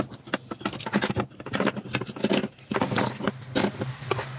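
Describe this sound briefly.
Knocks and clicks from wooden strips and bar clamps being handled.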